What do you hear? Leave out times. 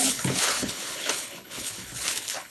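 Cardboard shipping box being opened by hand.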